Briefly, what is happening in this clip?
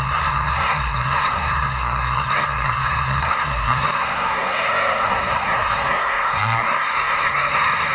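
Kawasaki JS550 stand-up jet ski's two-stroke twin running hard, its pitch rising and falling over and over as the throttle is worked, over the rush and spray of water against the hull.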